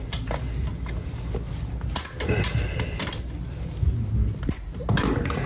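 Channel-lock pliers clicking and snapping against plastic toilet bolt caps as they are pried off the toilet base: a series of sharp, irregular clicks, the loudest about four and a half seconds in.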